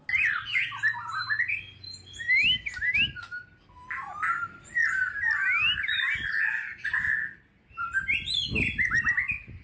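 Black-tailed white-rumped shama (murai batu ekor hitam) singing loudly in its cage: fast, varied whistled phrases with quick rising and falling notes and harsher calls mixed in, broken by two brief pauses.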